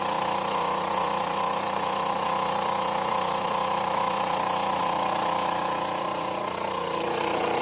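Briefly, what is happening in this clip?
Wilesco toy steam engine running steadily at speed with its flywheel spinning: a continuous mechanical whir with a constant hiss.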